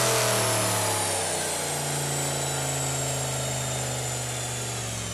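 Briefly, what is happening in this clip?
Mercedes-Benz E63 AMG's V8 and exhaust running hard on a chassis dyno after an ECU remap: loud at high revs.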